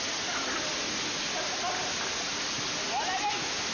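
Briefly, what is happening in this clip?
Heavy rain falling, a loud steady hiss, with people's voices shouting over it now and then.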